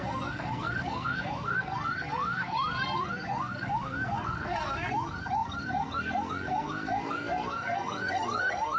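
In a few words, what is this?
ambulance siren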